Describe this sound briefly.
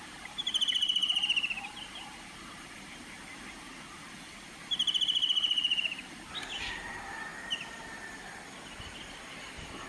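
White-throated kingfisher calling.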